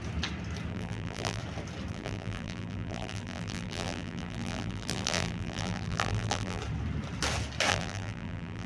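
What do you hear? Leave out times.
Packaging being handled during an unboxing.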